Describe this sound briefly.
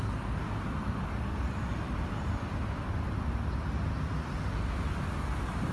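Steady road traffic noise: the continuous rumble of passing cars and other vehicles.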